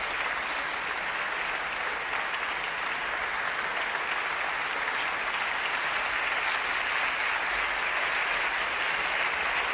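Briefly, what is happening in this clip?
Large concert-hall audience applauding steadily, with the performers on stage clapping too.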